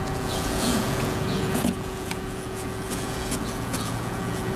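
Handling noise: a cotton t-shirt being shifted and rustled in a cardboard box, with scattered light rubs and taps over a steady hum.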